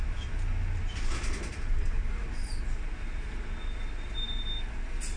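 Bus engine and drivetrain running, heard inside the passenger cabin, with a steady low rumble and a few brief rattles. A low hum that fills the start drops away about half a second in.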